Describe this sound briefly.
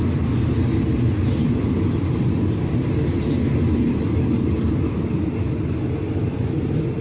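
Passenger coaches of a departing diesel-hauled train rolling past at close range.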